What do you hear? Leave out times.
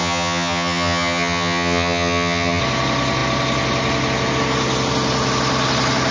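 Mercedes-Benz Actros truck engine running steadily, driving the hydraulics of the Dongyang concrete pump while its outrigger controls are worked.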